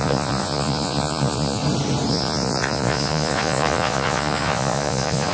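Handheld butane torch burning with a steady hiss as its flame is passed over wet acrylic paint to burst bubbles, with a couple of faint ticks about halfway through.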